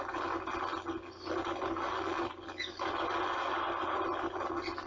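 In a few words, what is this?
wind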